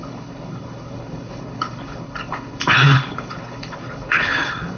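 Person drinking water through a plastic straw from a glass jar: faint sipping, then a short loud breathy sound about three seconds in as the drink ends, and a single sharp click a little after four seconds.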